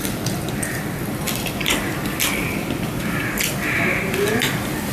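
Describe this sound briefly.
Close-miked eating by hand: chewing and wet mouth smacks over rice and fish curry.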